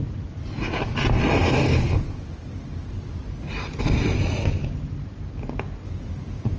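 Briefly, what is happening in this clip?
Cotton embroidery thread being drawn through cross-stitch fabric, stitch after stitch.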